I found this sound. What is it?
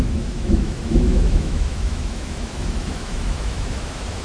Thunder Clap
thunder, thunder-clap